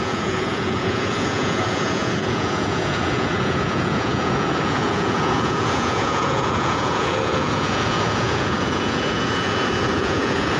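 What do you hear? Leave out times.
Airbus A330 twin jet engines running at taxi power: a steady roar with a high whine, growing slowly louder as the airliner taxis toward the listener.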